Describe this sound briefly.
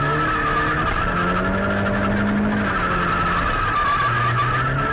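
Rear tyres squealing continuously through a drift.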